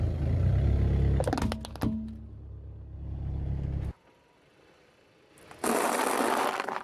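Car tyre rolling slowly over asphalt with a low rumble, as a plastic toy under it breaks with a few sharp cracks about one and a half seconds in. After a short lull comes a loud crunching burst of about a second as dry spiral pasta is crushed, cutting off abruptly.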